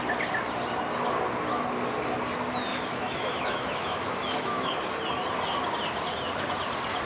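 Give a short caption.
Many birds chirping in short, quick calls over a steady outdoor background.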